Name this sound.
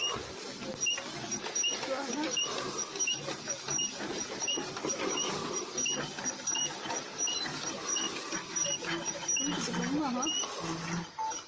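hand auger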